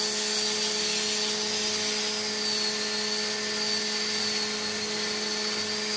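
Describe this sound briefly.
Electric wood lathe running with a steady motor hum while a hand turning tool cuts a spinning wooden column, giving a continuous scraping hiss.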